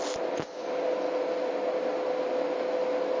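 TIG welding arc tacking a steel nut to square tube: a steady hiss with a faint steady hum, broken about half a second in by a short dip and a sharp click before it carries on.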